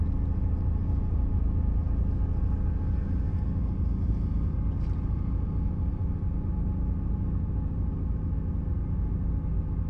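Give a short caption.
Fishing boat's engine idling steadily.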